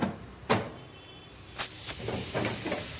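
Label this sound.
power tool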